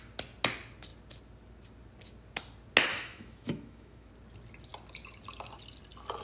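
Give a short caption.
Drink being mixed in a glass beer mug full of ice.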